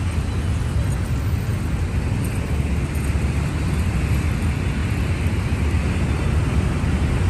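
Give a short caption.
Steady low rumble of city road traffic, an even noise with no distinct events standing out.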